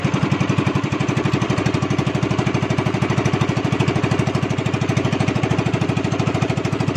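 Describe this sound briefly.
Small engine of a motorized outrigger fishing boat running steadily at an even speed, a loud unbroken rapid chugging hum.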